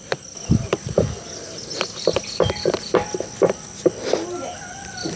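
Kitchen knife tapping and scraping against a steel tray as set almond burfi is cut into small squares: a string of irregular sharp clicks, with a few low thumps about a second in. Crickets chirr steadily in the background.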